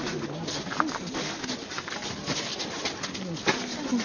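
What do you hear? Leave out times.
Crowd of onlookers talking, many voices overlapping in a steady murmur, with frequent small clicks throughout.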